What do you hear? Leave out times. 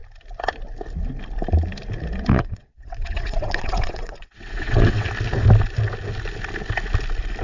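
Muffled water noise recorded underwater: gurgling and sloshing with low surges, cutting off abruptly several times.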